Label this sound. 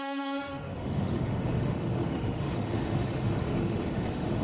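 diesel locomotive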